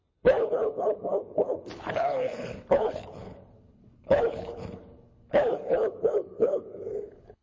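A dog barking aggressively in about four quick volleys of barks, teeth-bared threat barking at a kennel fence.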